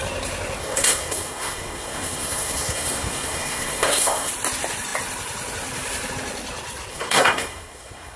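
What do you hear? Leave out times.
An engine idling with a steady low hum, broken by several sharp metallic knocks and clanks.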